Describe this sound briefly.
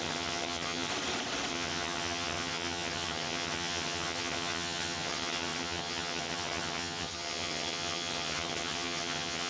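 Heritage locomotive running steadily along the line, heard from beside the cab.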